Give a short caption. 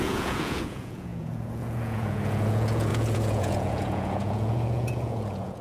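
A run of car sounds.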